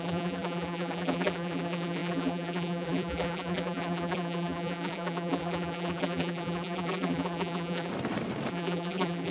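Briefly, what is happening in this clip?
Soft, steady rain pattering on a window, with scattered small crackles from a wood fire.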